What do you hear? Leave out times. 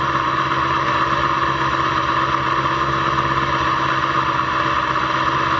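Motorcycle engine idling steadily at close range.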